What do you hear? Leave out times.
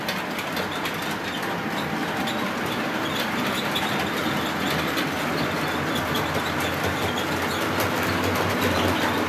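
Model trains running on the layout's track: a steady rattle and rumble of wheels and motors on the rails.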